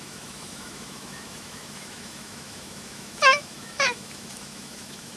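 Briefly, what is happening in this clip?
Domestic cat giving four short, high meows in two pairs.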